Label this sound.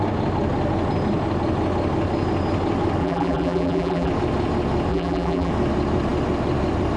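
bus engine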